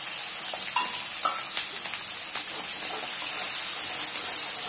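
Sliced shallots, green chillies and curry leaves sizzling steadily in hot oil in a wok, stirred with a metal spatula. The sizzle cuts off suddenly near the end.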